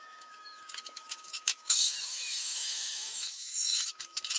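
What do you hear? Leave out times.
Abrasive chop saw cutting metal bar.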